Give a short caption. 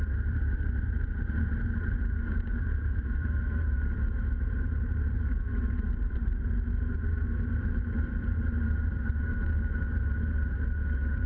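Snowmobile engine and track running steadily at speed, heard from a camera mounted on the machine's own hood.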